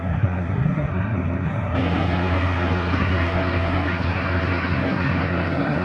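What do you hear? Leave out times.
Diesel engine of a LiuGong crawler bulldozer running steadily while it works the ground with its blade.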